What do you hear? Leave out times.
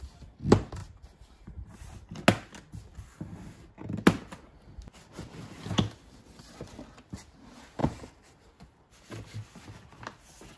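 Plastic packing straps on a cardboard box being cut with shears.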